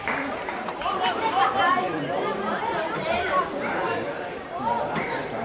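Chatter of spectators: several voices talking at once and overlapping, none standing out as clear words.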